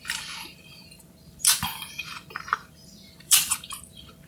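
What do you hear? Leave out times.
Watermelon being bitten and chewed close to the microphone.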